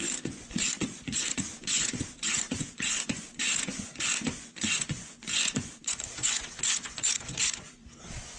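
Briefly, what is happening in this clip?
Hand ratchet wrench clicking in rapid strokes as it turns a nut onto a bolt on a truck's frame bracket.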